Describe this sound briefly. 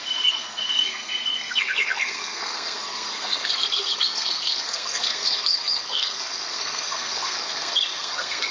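Water rushing and splashing over rocks in a stream, a steady hiss, with songbirds calling over it throughout.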